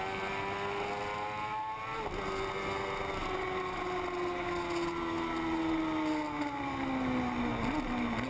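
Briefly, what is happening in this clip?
600 cc racing motorcycle engine at race pace. It revs up and shifts up through the gears, each shift a sudden drop in pitch.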